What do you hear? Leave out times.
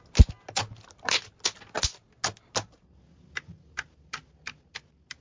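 Hands kneading and pressing slime.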